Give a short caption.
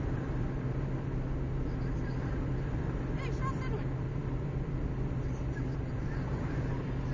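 Steady road and engine drone heard inside a car's cabin while driving at motorway speed, with a constant low hum.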